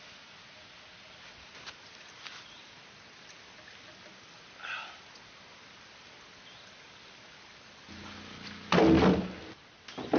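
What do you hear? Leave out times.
Water pouring into an aluminium basin, followed later by two more bursts of rushing noise.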